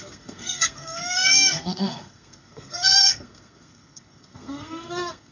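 Goat kids bleating: several short, high, wavering calls in the first three and a half seconds, then a lower-pitched bleat near the end.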